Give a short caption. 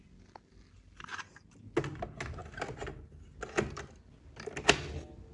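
Plastic clicks and knocks from a cassette being slotted into the tape compartment of a Crown CRC 9950 radio-cassette recorder.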